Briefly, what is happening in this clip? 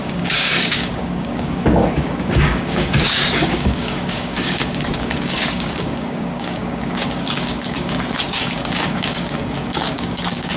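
A baseball card pack's wrapper torn open and crinkled by hand as the cards are pulled out.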